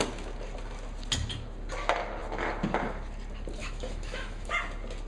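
Cavalier King Charles spaniel puppies at play, giving short yips and whines. A few sharp knocks and clatters come from toys and paws on the wooden floor.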